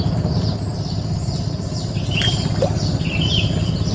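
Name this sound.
bird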